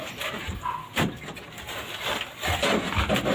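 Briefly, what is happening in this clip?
Scattered knocks and clatters from things being handled, with a few short, faint squeaks from young puppies.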